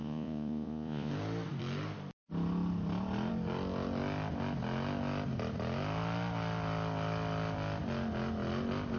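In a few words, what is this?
ATV engine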